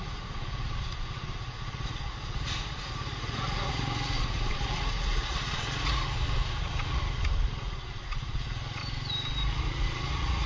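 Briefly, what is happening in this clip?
Motorcycle engine running while riding over a rough dirt road, with wind gusting on the microphone.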